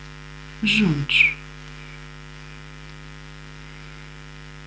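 A steady electrical mains hum runs under the recording, a low buzz with many even overtones. A single spoken word comes about a second in.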